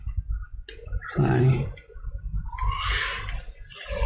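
A few faint computer mouse clicks, with a man's brief low murmur about one and a half seconds in and a breath around three seconds in.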